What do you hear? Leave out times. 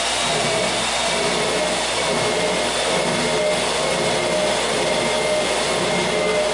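Climax portable boring machine running steadily, its boring bar turning a tool bit through a bore that has just been built up by welding: an even motor whine over the hiss of the cut, machining the weld back to size.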